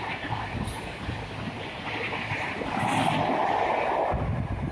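Rajdhani Express coaches passing along the platform, their wheels running on the rails in a continuous rumble. It grows louder about three seconds in as the rear power van goes by.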